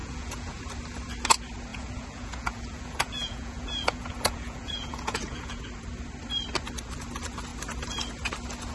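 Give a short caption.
Small screwdriver turning screws into the plastic top cap of an e-bike battery, with irregular light clicks and taps of tool on plastic and metal as the lock housing is put back together.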